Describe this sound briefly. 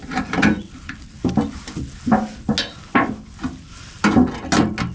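Irregular clatter of knocks and clinks, as of dishes, pans and utensils being handled.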